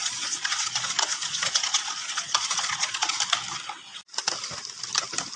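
Wire whisk beating wet chocolate cake batter in a bowl: a rapid, irregular run of clicks and clinks as the whisk strikes the bowl, with a brief break about four seconds in.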